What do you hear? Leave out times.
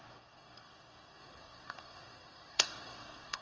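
Flush side cutters snipping the excess leads of newly soldered capacitors off a circuit board.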